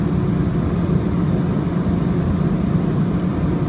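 Steady low rumble of a Muni Metro light-rail car running along its track, heard from inside the car.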